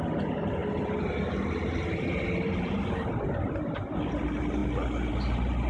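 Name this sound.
car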